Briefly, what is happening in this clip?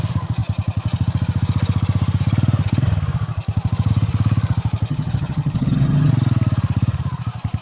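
Small underbone motorcycle engine running close by with a steady low firing beat.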